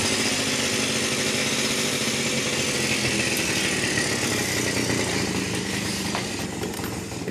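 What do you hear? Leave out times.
Yamaha Razz scooter's small two-stroke engine running.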